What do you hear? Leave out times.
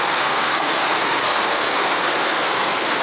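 Steady rush of a fast-flowing stream's current running past a rock ledge.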